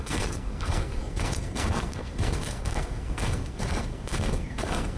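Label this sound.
footsteps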